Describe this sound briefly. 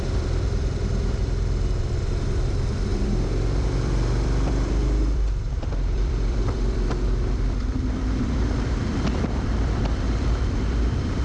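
Motorcycle riding at road speed: heavy wind rush on a low-mounted action camera's microphone over engine and tyre noise. The engine note rises and falls through the bends.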